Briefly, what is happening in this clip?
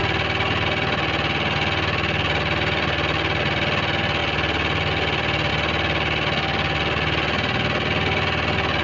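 Small engine aboard an outrigger fishing boat, running steadily at idle with no change in speed.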